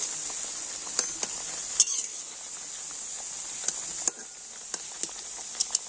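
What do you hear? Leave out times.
Semolina pitha deep-frying in hot oil in a metal kadai: a steady sizzling hiss. Several sharp clinks of a steel spatula against the pan come now and then as the pitha are turned.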